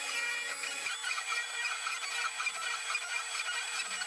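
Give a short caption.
CNC milling machine with a small end mill cutting an aluminium cylinder head. The cutting noise is steady and high-pitched.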